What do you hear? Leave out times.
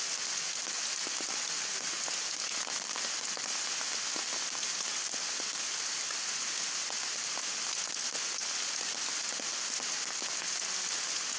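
Heavy rain falling: a steady hiss with frequent sharp, irregular ticks of nearby drops striking.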